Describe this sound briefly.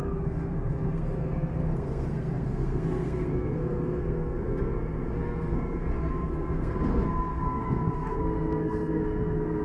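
Interior running noise of an electric S-Bahn commuter train: a steady low rumble with the traction motors' whine.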